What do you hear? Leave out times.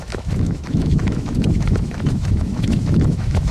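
Running footsteps on a grassy dirt track in a steady rhythm of thuds, picked up by an action camera carried in the runner's hand. Wind buffeting and handling make a heavy low rumble on the microphone.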